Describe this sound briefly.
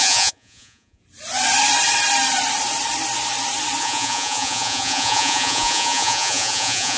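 Small quadcopter drone's propellers and electric motors whining with a steady hiss in flight.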